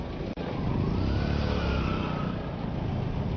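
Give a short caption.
Road traffic: motor vehicle engines running close by, as a steady low rumble.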